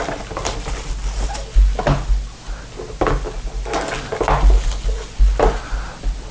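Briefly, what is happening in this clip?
Small cardboard trading-card boxes being handled and set down on a desktop.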